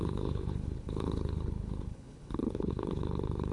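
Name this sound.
cat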